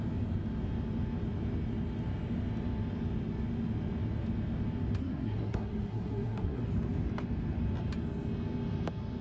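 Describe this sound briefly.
Airbus A380's Engine Alliance GP7200 turbofans at climb power, heard inside the cabin over the wing during the climb-out: a steady, dense engine and airflow noise, heaviest in the low end, with faint steady tones.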